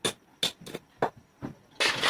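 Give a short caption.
A cleaver chopping river snails on a wooden block.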